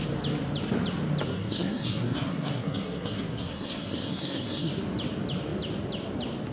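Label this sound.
bird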